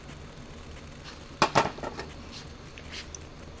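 Hand tools clinking on a rocker-arm valve adjuster: two sharp metallic clicks close together about halfway through, with a few lighter ticks around them. A wrench and screwdriver are setting the valve clearance, tightening the adjusting screw and lock nut a little.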